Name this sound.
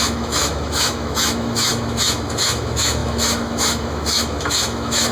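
ticking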